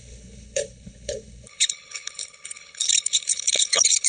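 Sharp plastic and metal clicks and rattles as the opened surge suppressor's case and parts are worked apart by hand. Two faint clicks come first, then a quick run of many clicks about three seconds in.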